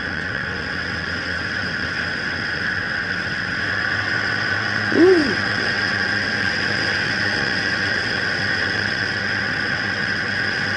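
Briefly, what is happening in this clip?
Yamaha Kodiak ATV's engine running steadily while riding.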